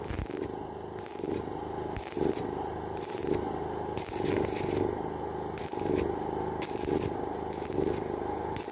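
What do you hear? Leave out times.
Stick (shielded metal arc) welding on a steel pipe joint: the electrode's arc crackles and sputters in a steady run of pulses over a constant mechanical hum.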